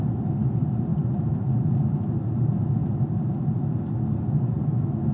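Jet airliner cabin in cruise: a steady low drone of engines and rushing air, with a faint hum above it.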